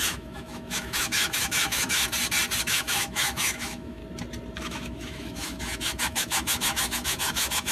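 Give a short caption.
Sandpaper rubbed by hand on an exhaust pipe, cleaning the pipe end so a new muffler can be fitted.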